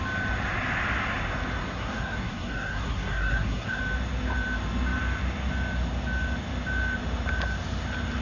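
A vehicle's reversing alarm beeping at an even pace, a little over one and a half beeps a second, over a low steady engine rumble; the beeping stops near the end.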